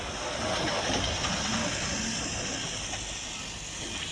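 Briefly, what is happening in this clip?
Leyland tanker lorry's diesel engine running at low speed as the truck manoeuvres, a steady rumble with a hiss over it.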